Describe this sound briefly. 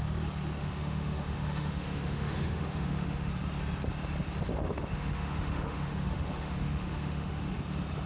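Engine of the moving vehicle carrying the recorder, running steadily at road speed as a low hum under road and wind noise.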